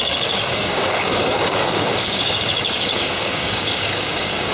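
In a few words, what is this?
animal call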